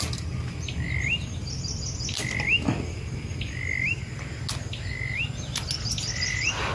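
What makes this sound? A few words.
pruning shears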